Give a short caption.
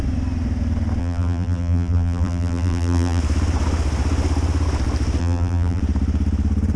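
Dual-sport motorcycle engine running while riding slowly on a dirt track, its note rising and falling repeatedly as the throttle opens and closes.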